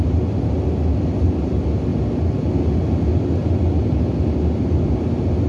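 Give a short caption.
Steady cabin noise of a CRJ900 airliner in flight: the low, even drone of its twin rear-mounted turbofans and airflow, heard from inside the cabin.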